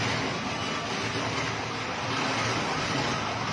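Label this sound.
siren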